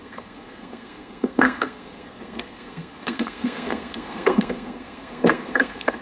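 Mahjong tiles clacking as players draw and discard them on the table: a series of sharp, irregularly spaced clicks, some landing in quick pairs.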